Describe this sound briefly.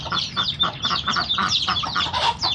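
A flock of domestic ducks quacking, with chickens clucking among them.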